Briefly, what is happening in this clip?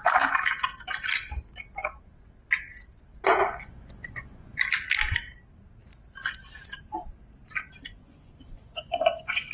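Handling noise at a whiteboard: a large paper chart rustling, and short hard clicks and clinks of magnets and markers against the board and its tray.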